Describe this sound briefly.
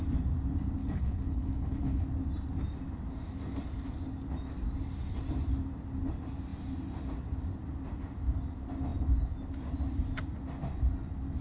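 Diesel railcar on the move, heard from inside the car: a steady low engine drone with the rumble of wheels on rail.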